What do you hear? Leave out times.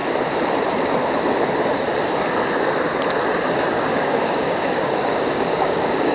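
Shallow rocky river rushing steadily over and between boulders in riffles, a constant, even water noise.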